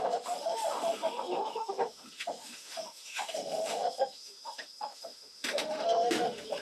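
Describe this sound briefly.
Chickens clucking on and off.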